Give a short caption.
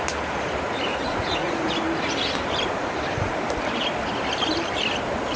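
Outdoor ambience.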